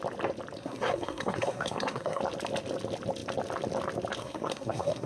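Thick rice porridge bubbling in a pot, with irregular plops and pops as bubbles burst through it. A sharp knock comes right at the start.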